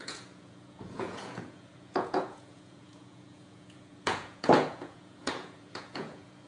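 A black mains power cable being uncoiled and laid out on a table: its plastic plug and cord knock and rustle in a string of short clicks and taps, the loudest about four and a half seconds in.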